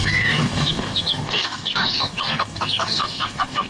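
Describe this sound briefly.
Chickens clucking.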